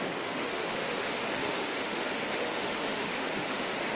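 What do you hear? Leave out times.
Shallow river water rushing steadily over a stony bed.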